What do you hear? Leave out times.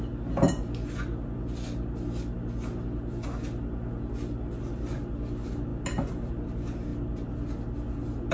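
A utensil scraping and clinking against a glass mixing bowl as butter and sugar are creamed by hand.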